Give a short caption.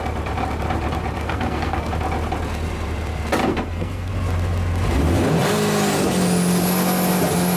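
Turbocharged hillclimb car's engine heard from inside the cabin.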